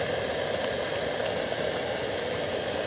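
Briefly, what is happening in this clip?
Portable butane gas stove burner running with a steady rushing noise under a pot of boiling soup.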